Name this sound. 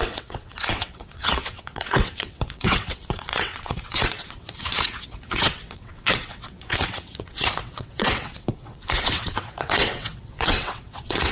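slime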